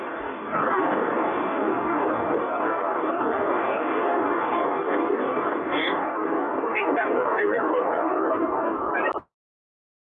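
Background noise coming through an unmuted Zoom participant's microphone, thin and narrow like a phone line, steady with scattered clicks and ticks. It cuts off suddenly near the end.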